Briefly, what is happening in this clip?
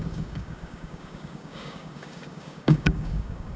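Handling noise from a hunter shifting a scoped rifle and his gear inside a fabric ground blind.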